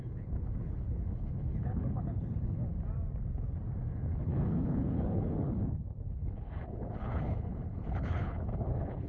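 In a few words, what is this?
wind noise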